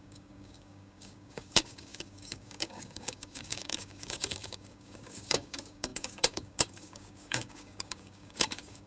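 Hands handling a paper-wrapped cardboard box and stretching a rubber band around it: scattered taps, clicks and paper rustles, the sharpest click about two seconds in.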